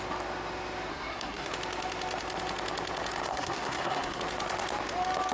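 Paintball markers firing long, rapid strings of shots, many per second, starting about a second in and growing louder.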